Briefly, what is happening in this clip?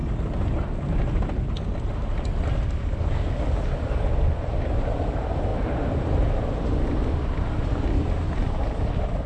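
Car driving over cobblestone paving.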